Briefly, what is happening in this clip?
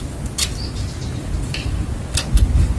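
A few faint snips and clicks.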